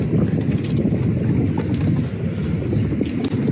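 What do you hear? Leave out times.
Wind noise on the microphone aboard a small open boat: a steady low buffeting, with a few faint clicks scattered over it.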